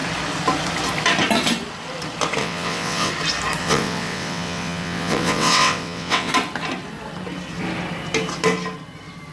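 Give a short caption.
Hot oil sizzling in a frying pan around somas fried golden and ready to lift out, with a utensil clinking and scraping against the pan several times.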